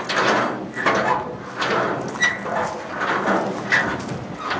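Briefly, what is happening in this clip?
Footsteps crunching on gravel track ballast.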